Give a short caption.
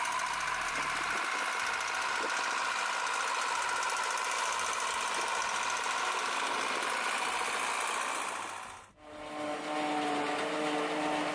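Tractor and self-propelled forage harvester engines running steadily while working a silage field, in separate shots joined by brief fades.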